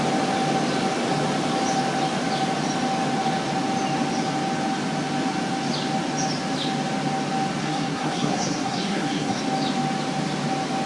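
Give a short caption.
Electric air blower running steadily, a constant whine over a rushing of air, as it pumps air into a vinyl inflatable bouncy castle.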